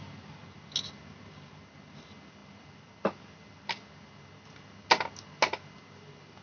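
Short, sharp clicks and taps of a kitchen knife working on shallots as they are peeled by hand, about six in an uneven rhythm, the loudest two close together about two-thirds in.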